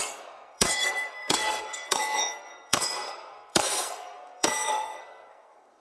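Seven shots from a Kahr ST9 9mm pistol, fired a little under a second apart, each followed by the ringing clang of a steel target being hit. The last ring dies away over the final second.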